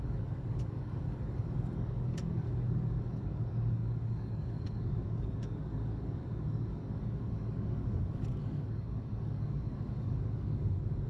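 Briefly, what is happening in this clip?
Car driving, heard from inside the cabin: a steady low rumble of engine and road noise.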